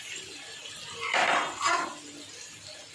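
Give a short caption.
Metal tongs scraping and clinking against a flat iron tawa as chicken leg pieces are turned over, in a handful of short scrapes.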